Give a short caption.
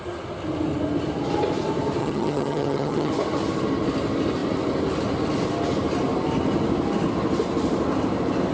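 A long freight train of flat wagons loaded with steel pipes rolling past at speed.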